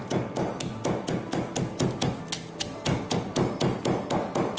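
Stone pestle pounding garlic cloves and black peppercorns in a stone mortar: a steady run of sharp knocks, about four a second.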